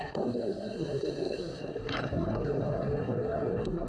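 Scuba diver's regulator exhaling streams of bubbles, heard underwater as a dense, muffled gurgling.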